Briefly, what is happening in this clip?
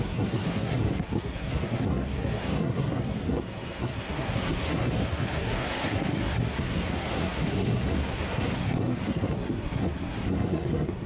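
Loud, steady rush of whitewater rapids, with wind buffeting the microphone.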